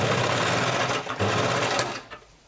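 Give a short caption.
Coverstitch machine running in seven short stop-start runs, the last one longer, as it stitches down a seam allowance on sweatshirt fleece. A few light clicks come before the runs and one after.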